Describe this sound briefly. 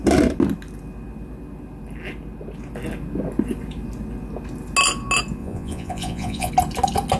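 Glass bottle of Bundaberg Tropical Mango sparkling drink handled with a few knocks, clinks and a short hiss.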